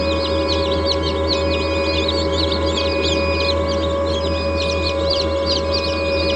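A crowd of newly hatched chicks peeping: many short, high, overlapping peeps without pause, over a steady hum.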